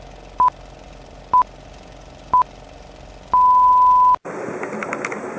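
Film-leader countdown beeps: three short beeps about a second apart, all at the same pitch, then a longer steady beep of almost a second. Faint room tone with a few small clicks follows.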